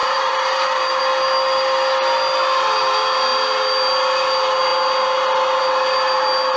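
Bagless upright vacuum cleaner running steadily on carpet: a loud, even rush of suction with a constant motor whine, unchanged throughout.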